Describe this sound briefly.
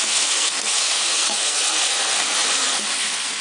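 Small fish frying in oil in an iron karahi, a metal spatula scraping and tapping as it stirs.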